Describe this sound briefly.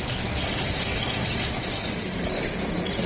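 Vintage Candy 133 front-loading washing machine in its rinse: water running into the drum and sloshing around the tumbling laundry, faint and steady.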